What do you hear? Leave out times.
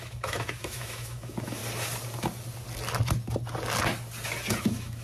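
Close-miked rustling, crinkling and scratching as hands handle objects right at the microphone.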